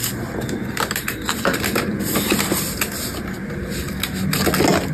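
Paper banknotes being handled and counted by hand: irregular crisp crackles and snaps of the bills as they are fanned and tucked into a binder's envelope pocket, with one louder crackle near the end.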